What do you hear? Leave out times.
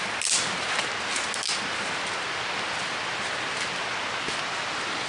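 Knife whittling a point on a green stick for a tarp stake: a few sharp cuts and small scraping ticks over a steady faint hiss.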